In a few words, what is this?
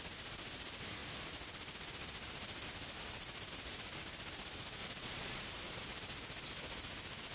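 insects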